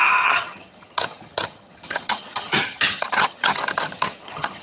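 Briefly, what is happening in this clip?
Dogs (a Maltese, a golden retriever and a husky–German shepherd mix) play-fighting on a wooden floor.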